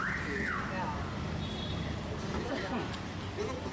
Escandón, Ciudad de México, D.F., Mexico - El barrio
Just around the corner! Mexico City!